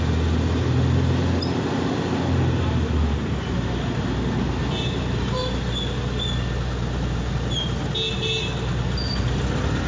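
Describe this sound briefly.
Busy street traffic: motorbike and auto-rickshaw engines running past, with a few short horn toots now and then.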